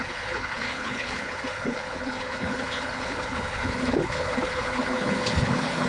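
Tractor engine running steadily at a distance, a low even hum, with a low uneven rumble of wind on the microphone and one short knock a little past three and a half seconds in.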